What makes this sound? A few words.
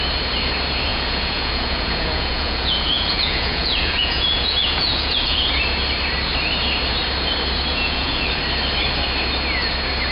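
songbird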